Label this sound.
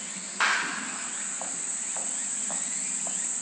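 cicada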